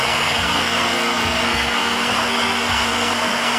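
An electric countertop blender is running steadily, puréeing a watery green chilli and coriander chutney. Its motor gives an even hum with a constant pitch.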